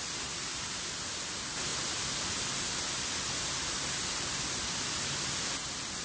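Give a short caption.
Steady rushing roar of a waterfall plunging into a pool, with water churning around nearby rocks.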